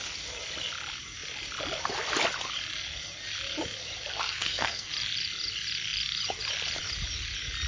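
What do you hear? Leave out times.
Chorus of many frogs calling together, with scattered short clicks over a steady high hiss.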